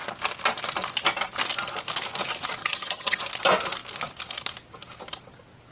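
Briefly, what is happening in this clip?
Thin plastic bag crinkling and rustling with small clicks as a hard plastic RC truck cab body is handled.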